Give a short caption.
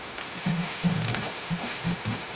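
Small irregular clicks and ticks of hands working at a fly-tying vise while copper mylar tinsel is wrapped onto a tube-fly body.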